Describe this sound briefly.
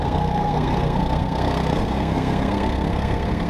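Go-kart engine running continuously under race load, heard from on board the kart, its pitch rising and falling a little as the driver accelerates and lifts through the corners.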